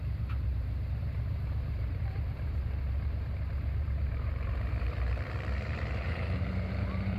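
Monster truck engine running with a heavy, steady low rumble, its pitch rising over the last couple of seconds as it accelerates away. Voices are heard faintly near the end.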